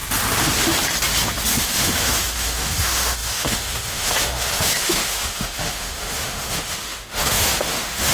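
Clear plastic bags and wrapping crinkling and rustling as hands rummage through bagged rubbish, with irregular crackles throughout.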